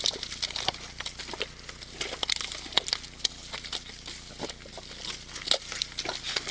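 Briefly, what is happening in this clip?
Red deer moving about in a mud wallow: irregular wet squelches, splashes and clicks of hooves and bodies in soft, wet mud.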